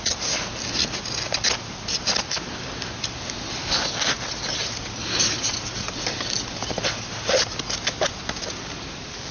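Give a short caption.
Knife blade carving wood by hand.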